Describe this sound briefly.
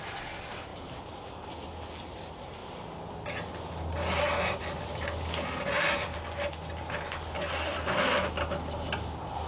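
An electrical cord being handled and pulled along wooden wall framing.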